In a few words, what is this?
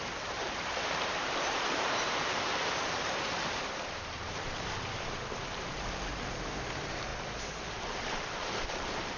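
waves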